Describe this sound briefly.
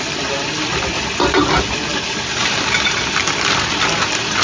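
Plastic bag of frozen stir-fry vegetables crinkling as the frozen pieces are shaken out and rattle onto a plastic lid.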